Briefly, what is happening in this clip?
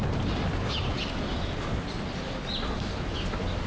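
City street ambience.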